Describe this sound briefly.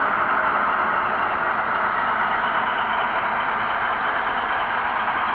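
Steady, even rushing noise from the onboard camera car of an N-scale model railroad as it runs along the track, with no distinct clicks or rhythm.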